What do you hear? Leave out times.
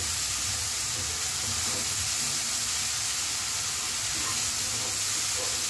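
Wet spice paste and browned onions frying in hot oil in a karahi: a steady sizzle as the masala is sautéed, with a wooden spatula stirring it.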